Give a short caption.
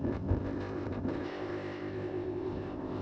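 Racing quad (ATV) engine heard close from onboard, revving up and falling back again and again as it accelerates out of turns and shifts through the gears, with frequent knocks and rattles from the machine over the rough dirt track.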